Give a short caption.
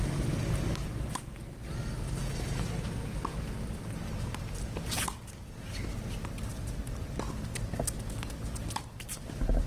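Tennis ball struck by a racket and bouncing on a hard court.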